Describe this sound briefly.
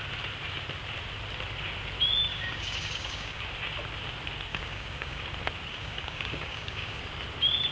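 Wet woodland ambience: a steady hiss of rain with a low hum beneath.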